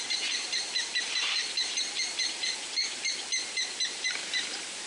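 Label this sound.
bird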